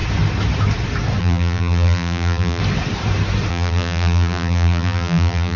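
Steady rain falling on garden trees and foliage: an even hiss dotted with small drop ticks, over a low steady rumble.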